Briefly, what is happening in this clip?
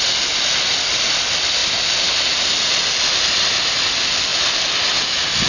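Shay geared steam locomotive hissing steam as it moves slowly past, a steady high hiss.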